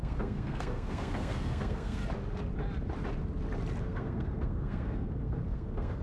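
Wind buffeting the microphone over the steady hum of a boat's motor on open water.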